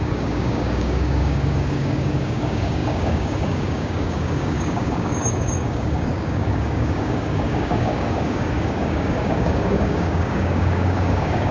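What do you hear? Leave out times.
Busy city street traffic with cars passing.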